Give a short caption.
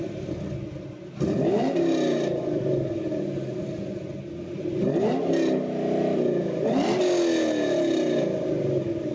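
Fifth-generation Chevrolet Camaro V8 breathing through Pfadt Tri-Y headers and a Magnaflow exhaust.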